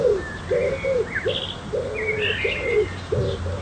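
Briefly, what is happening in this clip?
A pigeon cooing.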